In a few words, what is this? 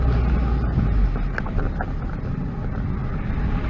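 van engine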